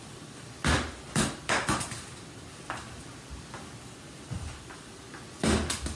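Small balls tossed underhand landing and bouncing in a plastic laundry basket: a quick run of four sharp knocks about a second in, then one more loud knock near the end.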